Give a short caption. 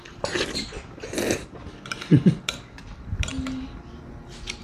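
Fork and spoon clicking and scraping on a ceramic plate of lomi noodles, with short noisy mouth sounds of eating between the clinks.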